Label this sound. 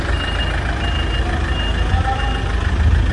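reversing alarm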